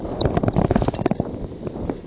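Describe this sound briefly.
Wind buffeting an action-camera microphone while a cyclocross bicycle rolls over snow, with tyre noise and dense, irregular rattling and clicking from the bike.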